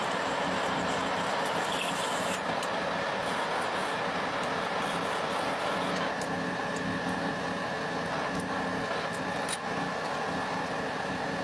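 Metal lathe running, a steady mechanical drone with a constant high whine, and scattered faint ticks.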